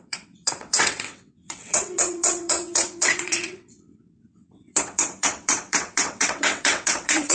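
Small plastic hammers tapping the plastic ice blocks of a tabletop ice-breaking game: scattered sharp taps, a pause, then a fast run of about five taps a second from about five seconds in.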